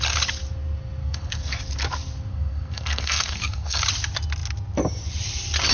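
Aerosol spray-paint can hissing in short bursts of about half a second, several times over, above a steady low hum.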